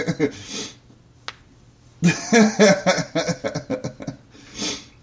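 A man's voice speaking in short, low phrases that the transcript did not catch. The phrases are split by a pause about a second in, broken by a single faint click, and followed by a short breath near the end.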